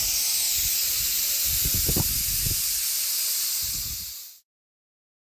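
Pressure cooker hissing steadily as steam escapes through its weighted valve, with a few low thumps; the hiss cuts off suddenly about four seconds in.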